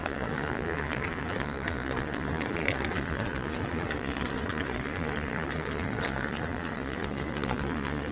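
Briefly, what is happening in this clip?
Model train rolling steadily past at close range: a continuous running noise with a light patter of small clicks from its wheels on the track.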